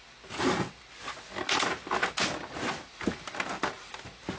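PVC elbow fittings being pushed and twisted snugly into holes in a plastic 5-gallon bucket: plastic scraping and knocking, with two sharp knocks a little under a second apart near the middle.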